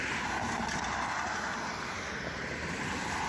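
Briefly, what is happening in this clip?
A car driving past on a city street.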